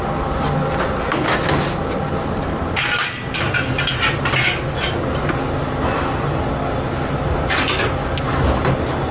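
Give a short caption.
Small metal baking pans clinking and knocking as steel tongs lift them and set them on the racks of a barrel oven: a scattering of sharp clanks.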